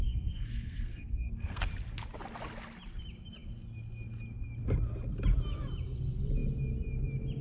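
A hooked largemouth bass being fought and landed from a bass boat: several splashes and knocks, over a steady low hum, with repeated thin high chirps.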